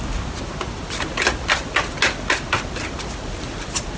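Tarot cards being shuffled by hand: a run of faint, soft card clicks, about four a second, starting about a second in.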